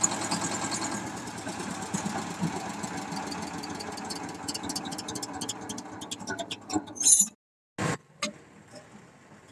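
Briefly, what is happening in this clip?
A new 1.5-bag concrete mixer's single-cylinder diesel engine running steadily.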